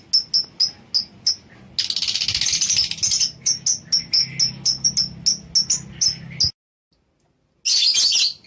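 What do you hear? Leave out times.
Lovebirds calling in breeding condition.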